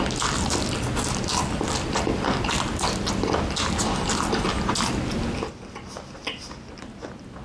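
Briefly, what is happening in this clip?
Close-miked eating.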